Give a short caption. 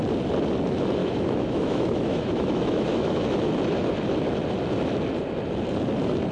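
Steady rushing noise of a mountain bike ride heard on a helmet camera: wind buffeting the microphone and knobby tyres rolling over a dirt and sand track.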